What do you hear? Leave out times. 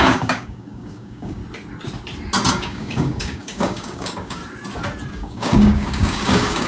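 Several sharp knocks and clunks, like objects being handled and set down.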